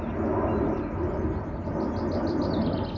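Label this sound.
songbird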